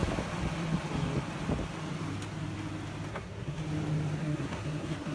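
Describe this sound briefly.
Galaxy 12-inch box fan running on high: a steady motor hum with air rushing through the blades.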